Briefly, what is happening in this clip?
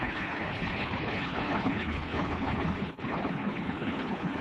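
A first-generation British Rail diesel multiple unit passing, its underfloor diesel engines running with a steady low drone and a higher whine over the rumble of the train.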